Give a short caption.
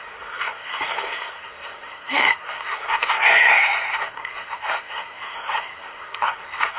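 Cardboard box and plastic packaging being handled and torn open.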